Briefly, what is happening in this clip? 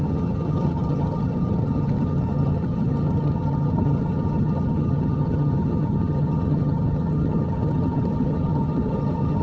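Cabin noise of a Bombardier CRJ-700 taxiing, heard from a window seat over the wing: the rear-mounted GE CF34 turbofans run steadily at low power, a low rumble with a steady high tone over it.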